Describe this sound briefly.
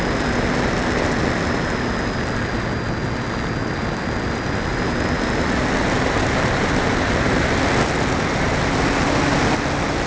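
Onboard audio from an RC Easy Glider model plane in flight: a steady rush of airflow over the airframe and microphone, with a faint steady drone and a thin high whine that drifts slightly in pitch.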